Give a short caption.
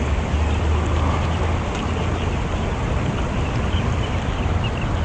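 Shallow stream water rushing steadily over stones, with wind buffeting the microphone as a low rumble.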